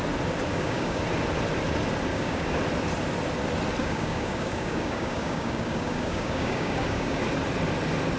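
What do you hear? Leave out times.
Steady low rumble of a car's engine and tyres on the road, heard from inside the cabin while driving at an even speed.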